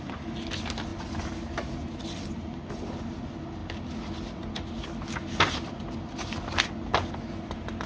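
Thin Bible pages being leafed through by hand: a run of soft rustles and quick page flicks, a few sharper flicks in the second half.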